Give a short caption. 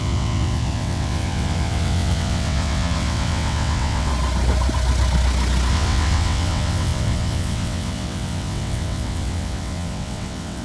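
Single-engine light airplane's piston engine and propeller at low taxi power, a steady drone that grows steadily louder as the plane taxis closer.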